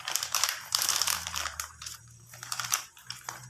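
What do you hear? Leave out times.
Plastic packet of agar agar strips crinkling as it is handled.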